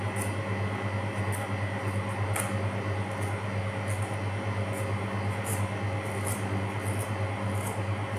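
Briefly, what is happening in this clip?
Steady machine hum of kitchen equipment, the loudest sound throughout. Over it come short, scattered high ticks and scrapes of a knife paring the skin off a bottle gourd.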